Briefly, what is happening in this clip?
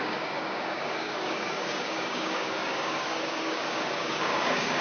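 Steel coil line running: a hydraulic uncoiler turning a galvanized steel coil and paying the strip off into a roll-forming machine.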